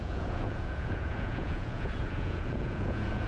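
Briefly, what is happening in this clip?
Wind rushing over the microphone on a 25-foot Sea Chaser center-console boat running at speed, with water rushing past the hull and wake and a steady low engine drone underneath.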